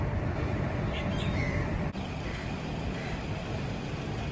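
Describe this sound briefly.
City street ambience: steady traffic noise with people's voices in the background, in several short clips cut together.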